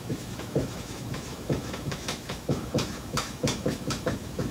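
Dry-erase marker writing on a whiteboard: faint, quick, irregular strokes and taps, about two or three a second.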